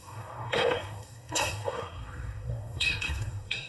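A teaspoon clinking against dishes as spices are measured out for a marinade: about four short clinks with a little ringing.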